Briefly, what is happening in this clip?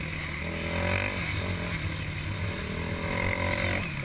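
Motocross bike's engine, recorded from on the bike, revving up and falling back again and again while racing around a dirt track.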